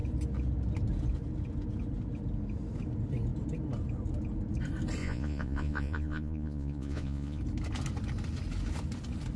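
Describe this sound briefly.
Steady low rumble of a moving car, engine and tyre noise heard from inside the cabin.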